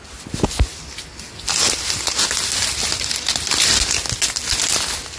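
Dry reed stalks and leaf litter crackling and rustling as someone pushes and moves through a dense cane thicket, with a couple of dull thumps under a second in and dense crackling through the middle of the stretch.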